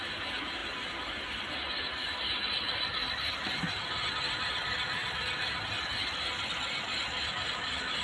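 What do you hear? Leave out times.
Cord braiding and winding machines running together: a loud, steady, dense mechanical clatter of many spinning bobbins, gears and chain drives.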